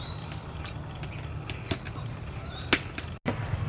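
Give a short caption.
Rolled banana-dough buns deep-frying in a wok of hot oil: a steady sizzle with irregular sharp pops and crackles.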